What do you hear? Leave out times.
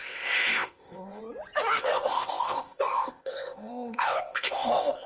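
An infant laughing in repeated bursts, with a woman laughing along.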